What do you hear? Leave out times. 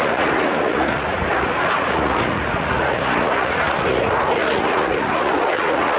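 Lockheed Martin F-35A Lightning II's single Pratt & Whitney F135 jet engine in afterburner during a display manoeuvre: loud, steady jet noise full of crackle.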